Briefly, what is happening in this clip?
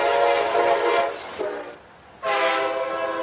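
Locomotive air horn sounding several notes together as a chord.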